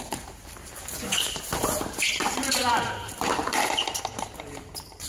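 Frontenis rally: the hard ball cracks off rackets and the front wall in sharp knocks about a second apart, with players' voices in between.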